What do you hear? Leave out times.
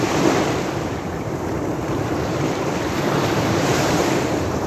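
Small sea waves breaking and washing up the beach.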